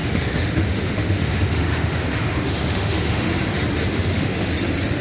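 Train running by with a steady, loud low rumble.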